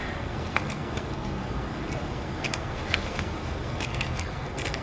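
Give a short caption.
Scattered sharp clicks and taps, a dozen or so at uneven intervals, over a steady low rumble.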